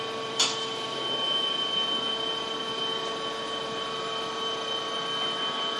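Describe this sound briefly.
Container crane machinery running while the crane and spreader move: a steady mechanical hum with several steady whining tones.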